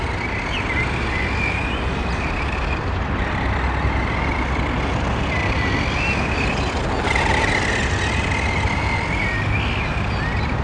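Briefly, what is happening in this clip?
Brushed electric motor and drivetrain of a 1/10 scale RC short-course truck whining as it drives, the pitch rising and falling again and again with the throttle, over a steady background rush.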